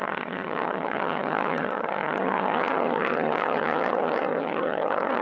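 Loud, steady jet noise from a Saab Gripen fighter's single Volvo RM12 turbofan in flight.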